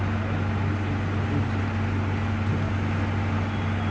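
A loud, steady engine-like drone: a constant low hum under a broad hiss, with no change in pitch or level.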